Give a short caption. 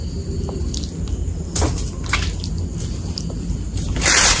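Soft, wet squishing of fingers mixing and squeezing rice with thick mutton curry, with scattered small clicks.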